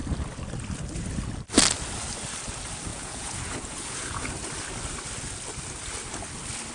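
Wind buffeting the microphone and water rushing and splashing along the hull of a Hobie trimaran sailing kayak under way in chop. A single sharp click comes just under two seconds in.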